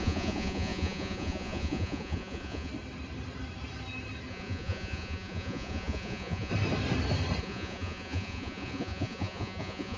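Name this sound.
freight train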